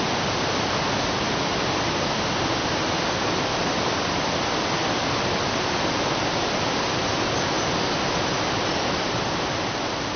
瀑布路, 烏來里, Wulai Dist., New Taipei City - the waterfall
Facing the waterfall, Traffic sound, Birds call, The plane flew through
Zoom H2n MS+ XY
New Taipei City, Taiwan, 5 December 2016, ~10:00